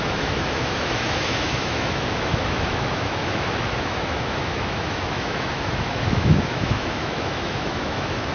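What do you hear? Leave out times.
Large ocean surf breaking, a steady rush of white water, with three brief low thumps.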